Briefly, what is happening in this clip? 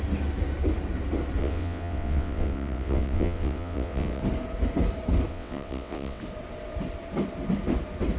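Seibu 2000 series electric train running: wheels clacking over rail joints under a steady low rumble, with a motor and gear whine that falls slowly in pitch.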